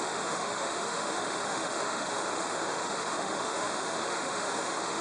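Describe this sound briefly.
A creek in flood after heavy rain: muddy whitewater rushing over rocks in a steady, unbroken rush.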